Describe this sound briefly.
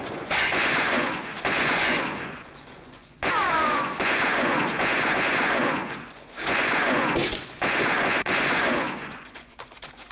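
Film-soundtrack gunfire.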